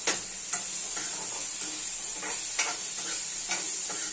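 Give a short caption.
Potatoes sizzling as they fry in a small wok on a gas stove, with a metal spoon clinking and scraping against the pan as they are stirred.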